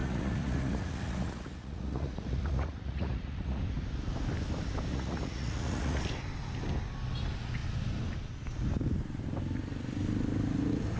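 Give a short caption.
Motorcycle engines running in traffic, heard from a camera riding on a motorcycle, under steady wind noise on the microphone.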